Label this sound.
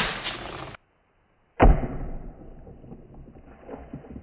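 water balloon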